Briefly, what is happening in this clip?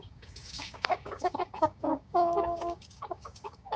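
Chickens clucking in short calls.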